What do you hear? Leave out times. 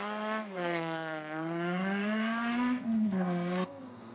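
Two rally cars, one after the other, sliding through on a gravel stage. Each engine revs up and drops back several times as it comes through, with the hiss of gravel spraying from the tyres.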